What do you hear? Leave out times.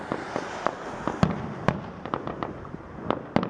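Aerial fireworks going off.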